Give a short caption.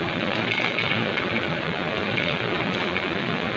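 Steady factory machinery noise.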